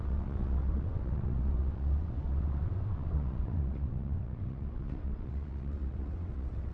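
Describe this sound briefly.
Road traffic noise: a steady low rumble of vehicles on the street, with voices in the background.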